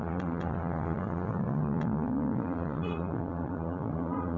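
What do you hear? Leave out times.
City bus running with steady road noise.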